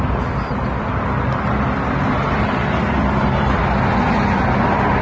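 Steady outdoor background noise: a low rumble and hiss with no distinct events.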